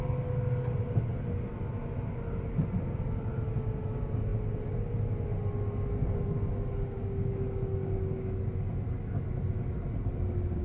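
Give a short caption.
Running sound inside a JR East 211 series 3000 subseries electric train: a steady low rumble from the wheels and track, with a whine that falls slowly in pitch as the train slows.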